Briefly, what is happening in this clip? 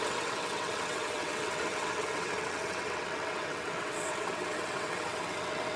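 Crawler tractor's engine running steadily, with a continuous whine over the engine noise.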